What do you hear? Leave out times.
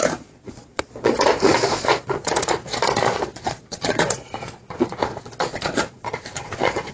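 Rottweiler eating dry kibble from a bowl: irregular crunching and chewing, with short pauses.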